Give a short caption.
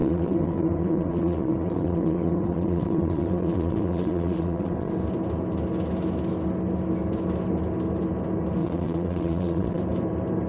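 MAZ-105 city bus heard from inside the passenger cabin while driving.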